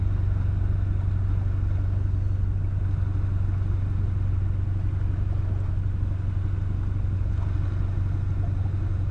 ooij, rhine, stone polder
On a stone polder at the river rhine - which is here called - de wal. The sound of the ships passing by and the water gurgle in between the stones. In the distance the waves on the nearby sand beach on a fresh mild windy day in fall.
international ambiences and topographic field recordings
Haalderen, The Netherlands, 4 November 2011, 15:37